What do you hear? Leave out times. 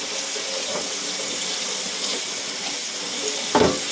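Tap water running steadily onto a soapy carbon steel wok in a stainless steel sink as the soap is rinsed off.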